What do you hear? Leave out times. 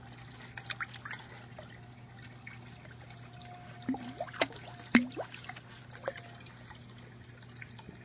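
Water in a turtle's kiddie pool trickling and dripping over a steady low hum.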